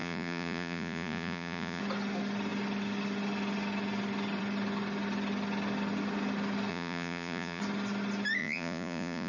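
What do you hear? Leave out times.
An engine running steadily under a constant hum.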